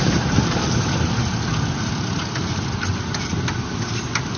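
A small vehicle on the move, heard from on board: a steady engine and road rumble, with the frame rattling in scattered sharp clicks.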